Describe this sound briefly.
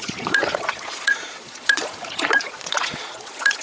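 Lake water lapping and splashing against the side of a moving canoe, with many short, sharp slaps of water against the hull.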